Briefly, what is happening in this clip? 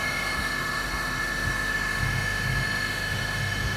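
ProtoTrak DPM3 CNC mill engraving metal: the spindle and small engraving cutter run with a steady high-pitched whine of several tones.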